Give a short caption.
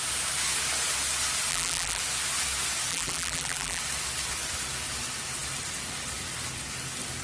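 Mushrooms and peppers sizzling in oil in a nonstick frying pan as the last of their water cooks off.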